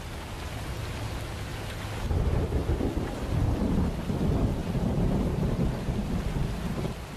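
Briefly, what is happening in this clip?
Steady heavy rain, with two long rolls of low rumbling thunder.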